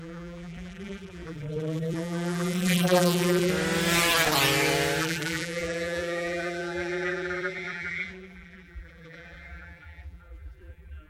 bob smith spring cup ... ultra-lightweights practice ... luhd pm-01 mics to zoom h5 ...